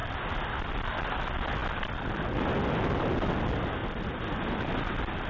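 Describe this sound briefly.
Wind rushing over the microphone of a skier's camera during a fast run down a groomed piste, mixed with the scrape of skis on hard-packed snow. A loud, steady rumbling noise that swells and eases slightly but never stops.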